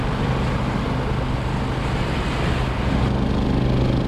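Steady engine drone of a sailboat under motor, with wind and water rushing along the hull.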